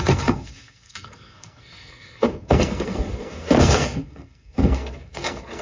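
Cardboard model-kit boxes and plastic sprues being handled and shifted about, giving several separate rustles and knocks, the loudest about three and a half seconds in.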